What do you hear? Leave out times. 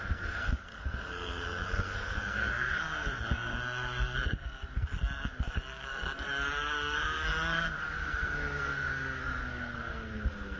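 Racing kart engine heard onboard, revving up along the straights and dropping in pitch as it slows for corners, rising and falling several times, with a low rumble underneath.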